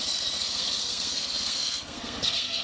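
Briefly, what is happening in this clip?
Homemade engine-driven circular sawmill running steadily, its big blade cutting lengthwise through a trembesi (rain tree) log with a steady high whine over the engine's drone.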